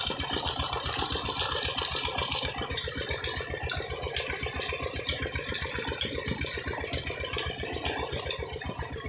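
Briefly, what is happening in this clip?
Tubewell pump engine running steadily with a fast, even beat, and a heavy stream of water gushing from the outlet pipe and splashing onto a woven string bed.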